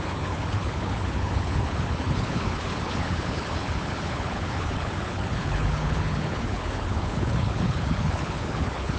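Steady low vehicle rumble with wind noise on the microphone, gusting a little near the end.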